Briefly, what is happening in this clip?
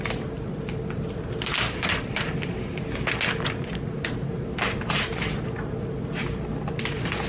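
Protective paper wrap being peeled off a new MacBook Pro.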